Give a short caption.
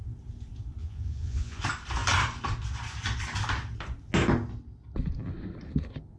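Handling noise as tools and parts are moved about: a rustling stretch.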